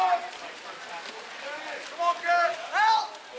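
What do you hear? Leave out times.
Spectators and players shouting and calling out in raised, high-pitched voices during a water polo game, several loud yells over a steady haze of crowd and pool noise.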